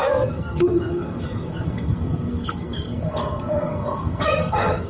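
Dog barking in a shelter kennel: a short bark just after the start, a click a little under a second in, then softer pitched dog calls in the second half.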